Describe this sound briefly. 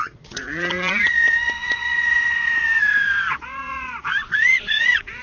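Reconstructed Velociraptor calls: raspy hissing cries.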